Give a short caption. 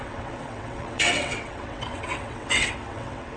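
Metal spoon clinking against a ceramic soup bowl while scooping soup: a faint tick.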